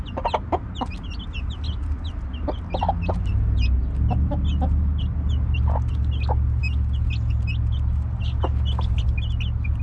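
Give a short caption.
A hen and her chicks clucking and peeping over a pile of mealworms and feed crumbles, with many short high peeps and scattered sharp pecking taps.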